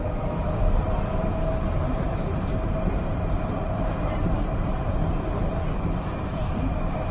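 Tram running along its rails, heard from inside the car: a steady low rumble of wheels on track with a steady whine over it.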